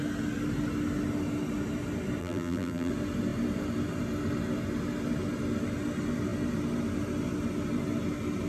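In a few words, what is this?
CNC router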